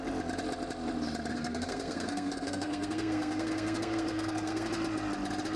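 Snowmobile engine idling steadily, its pitch rising slightly midway and settling back. It sounds a little rough because the exhaust is only loosely held on by a couple of its springs.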